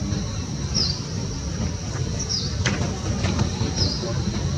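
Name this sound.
bird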